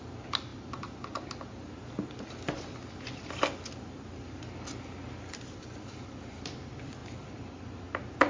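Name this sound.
laptop parts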